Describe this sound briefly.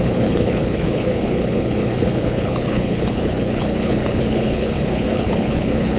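Yamaha Ténéré motorcycle engine running steadily at an even pace on a dirt road, mixed with wind and tyre noise.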